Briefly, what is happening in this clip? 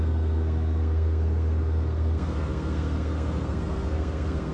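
Motor boat's engine running steadily under way, a loud low hum with water rushing along the hull. The engine note shifts abruptly a couple of times.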